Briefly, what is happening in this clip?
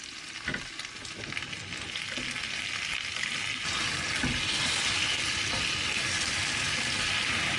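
Food sizzling in a hot frying pan on a gas stove, a steady hiss.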